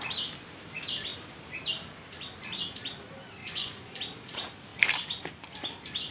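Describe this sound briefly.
Kitchen knife chopping winged beans on a wooden cutting board.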